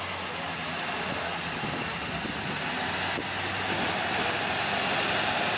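Car engine idling steadily, under a wash of outdoor noise that grows slightly louder toward the end.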